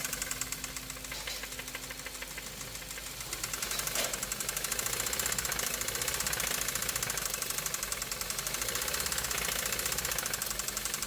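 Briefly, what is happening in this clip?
2017 Hyundai Kona's 1.6 T-GDI turbocharged gasoline engine running with a loud, rapid 'tak-tak-tak' clatter that sounds like a diesel. The owner takes it for a fault and links it to neglected engine oil changes.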